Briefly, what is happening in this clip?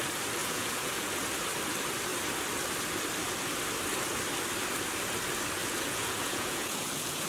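Small hill stream tumbling over rocks in a little waterfall.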